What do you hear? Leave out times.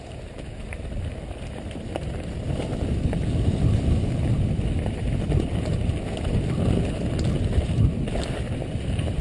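Wind buffeting a helmet-mounted camera's microphone and a mountain bike's tyres rolling over a leaf-covered trail during a downhill run.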